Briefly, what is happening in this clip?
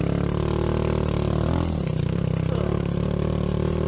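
Kawasaki Z125 Pro's single-cylinder 125cc four-stroke engine running under way on a dirt track, its pitch rising and falling several times with throttle and gear changes.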